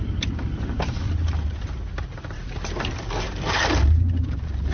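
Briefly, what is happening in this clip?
Chevy Suburban's engine droning low, heard from inside the cab while it drives a rough off-road trail.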